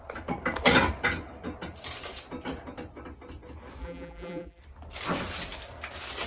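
Small household items knocking, clinking and rattling against each other and a wooden shelf as they are rummaged through by hand, with a denser rustling and scraping stretch in the last couple of seconds.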